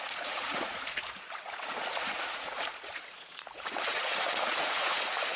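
Hooked coho salmon thrashing and splashing at the surface of shallow river water, with a rapid patter of sharp splashes. The splashing grows loudest about three and a half seconds in.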